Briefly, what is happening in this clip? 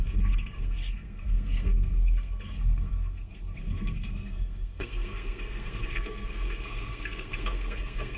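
Wind buffeting a GoPro microphone on a sailing catamaran, with water rushing past the hulls; the low rumble rises and falls in gusts.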